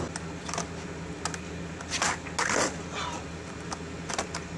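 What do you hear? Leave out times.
Skateboard tail popping off a wooden picnic-table bench and the board clattering down during repeated tre flip attempts.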